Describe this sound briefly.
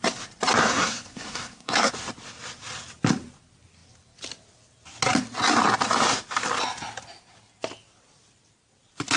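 Hands scooping and pressing damp potting soil in plastic nursery pots: a series of short rustling, scraping bursts with pauses between them.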